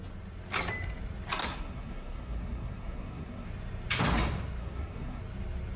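Wooden interior door with glass panels being opened and shut: two short clicks of the handle and latch about a second in, then a heavier knock as the door closes about four seconds in.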